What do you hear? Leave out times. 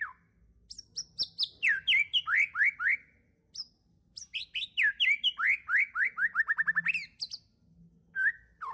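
White-rumped shama (murai batu) singing: loud phrases of rapid repeated notes and trills, broken by short pauses.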